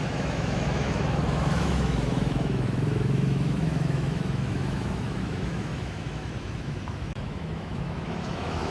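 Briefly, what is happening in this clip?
Street traffic: cars and motorbikes driving past on an urban road.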